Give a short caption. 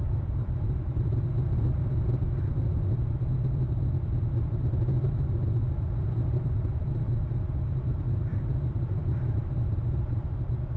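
Steady low rumble of wind buffeting an outdoor nest-cam microphone.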